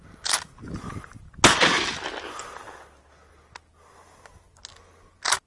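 A close shotgun shot about one and a half seconds in, its blast echoing away over more than a second, with shorter sharp cracks before and after it.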